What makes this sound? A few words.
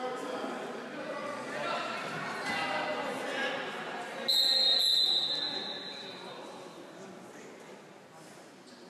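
whistle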